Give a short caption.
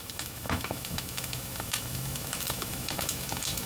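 Crackling fireplace ambience: faint, irregular crackles and pops of burning wood over a low steady rumble.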